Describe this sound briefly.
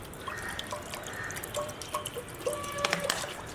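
A knife chopping cauliflower on a wooden cutting board, two sharp knocks.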